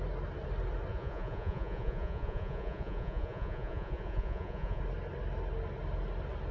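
Diesel train engine idling: a steady low rumble.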